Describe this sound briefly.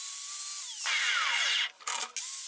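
Electric drill spinning a wire brush against a rusty steel jack part held in a vise.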